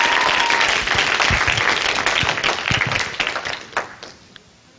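Audience applauding: many hands clapping, fading out about four seconds in.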